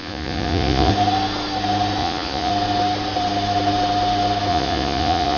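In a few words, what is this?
washing machine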